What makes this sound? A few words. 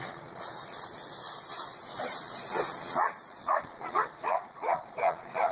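dog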